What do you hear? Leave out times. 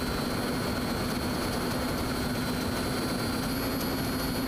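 TBS Discovery quadcopter's brushless motors and propellers in flight, heard from the craft's own camera.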